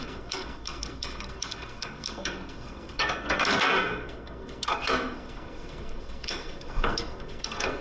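Metal suspension parts clicking and clinking as a rod-end link and bracket plates are handled and test-fitted against a coilover, in many short sharp clicks. About three and a half seconds in comes one longer, louder clank.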